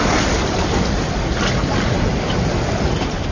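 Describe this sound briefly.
Wind buffeting the microphone over waves lapping against shoreline rocks, with a handful of short sharp clicks as dry kindling sticks are snapped and laid on charcoal in a tin.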